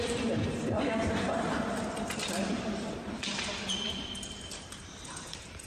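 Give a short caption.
Indistinct voices of a small group talking and murmuring in a reverberant hall, with scattered clicks and rustles.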